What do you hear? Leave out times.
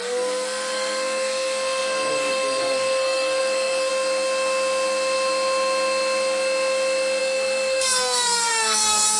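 Wood router mounted in a router table switched on.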